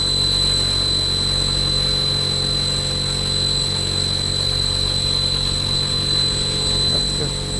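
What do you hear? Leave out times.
Intolerable noise of the kind used in torture, played back through the hall's sound system: a steady, harsh drone with a high piercing whine over a low rumble.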